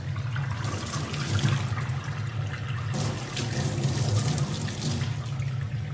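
Water from a tap running into a stainless steel sink, splashing over a young chimpanzee sitting in the stream, with a steady low hum underneath.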